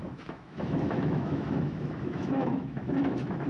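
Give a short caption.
A large, long-unused sliding barn door being pushed open along its track in three heaves, rumbling and grinding as it moves.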